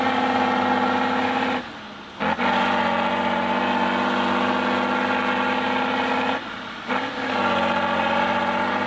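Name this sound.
truck engine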